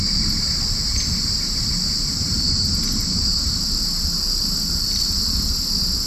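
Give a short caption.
Steady, high-pitched chorus of crickets or similar insects over a faint low rush, with a few light clicks.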